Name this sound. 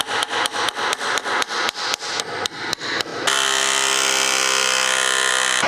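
power tool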